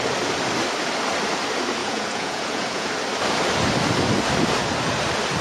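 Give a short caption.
Flood-swollen river rushing steadily past stone walls.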